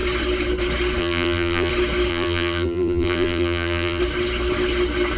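Samsung front-loading washing machine running, heard from inside its stainless drum: a loud, steady mechanical hum with a strong held tone over a low rumble.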